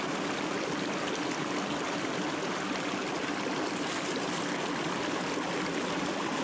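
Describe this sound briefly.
Small stream running and splashing steadily over rocks in a little cascade.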